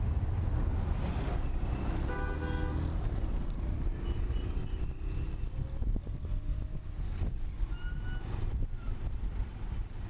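Riding on a motorcycle through city traffic: a steady low rumble of engine and road noise, with vehicle horns tooting several times, the loudest about two and a half seconds in.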